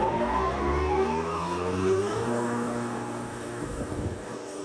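Gardner Denver 75 hp water-cooled rotary screw air compressor starting up: the whine of its 75 hp three-phase electric motor and screw airend rises in pitch as it spins up over the first two to three seconds, then settles into a steady run. A short knock comes about four seconds in.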